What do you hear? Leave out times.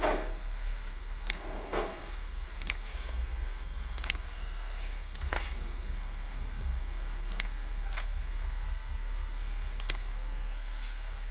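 Irregular computer mouse and keyboard clicks, scattered single taps, over a steady electrical mains hum.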